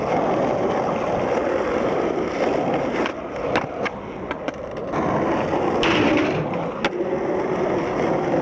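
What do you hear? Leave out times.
Skateboard wheels rolling over rough asphalt, a loud continuous rumble.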